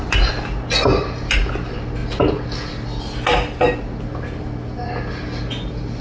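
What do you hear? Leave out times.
Wooden rolling pin rolling out dough on a wooden butcher block.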